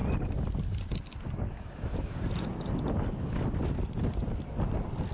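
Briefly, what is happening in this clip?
Steady wind buffeting the microphone, with scattered clicks and knocks from the spinning reel and gear being handled.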